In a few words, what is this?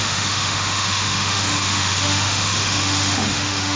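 excavator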